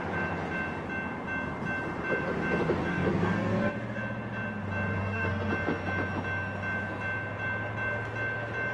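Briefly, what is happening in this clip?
A Norfolk Southern GE AC44C6M diesel locomotive approaches at the head of an intermodal train, its rumble building.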